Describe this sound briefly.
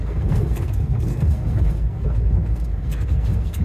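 Toyota Tundra pickup crawling down a rough dirt trail, heard from inside the cab: a steady low rumble of engine and tyres, with occasional knocks and rattles from the bumpy ground.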